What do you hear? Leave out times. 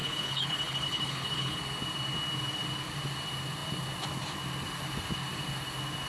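A steady low engine hum, unbroken and unchanging in pitch, over a faint background rush.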